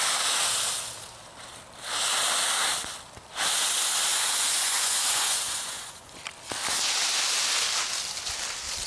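Dry autumn leaves rustling and crunching as a small dog burrows and jumps through a leaf pile, in about four bursts with short pauses between.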